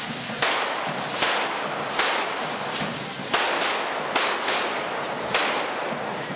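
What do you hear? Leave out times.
Devils' hand-held fire fountains (carretilles) hissing continuously and spraying sparks.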